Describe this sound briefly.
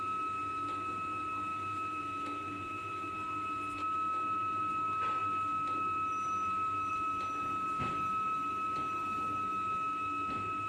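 Single-pass inkjet carton printer running: a steady high whine over a low hum.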